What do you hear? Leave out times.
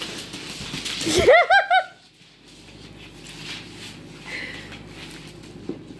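Scratchy scuffling with small clicks.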